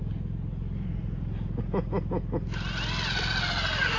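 Cordless drill driving a screw into a wooden board: the motor runs for about a second and a half, its pitch sagging under load, then stops abruptly.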